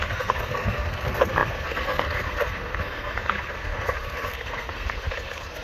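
Tyres rolling over a gravel road: a steady rough rolling noise peppered with small clicks from the stones, with a low wind rumble on the microphone.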